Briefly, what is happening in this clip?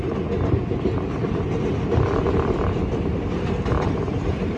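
R142 subway car running at speed, heard from inside the car: a steady heavy rumble with the clickety-clack of wheels over rail joints.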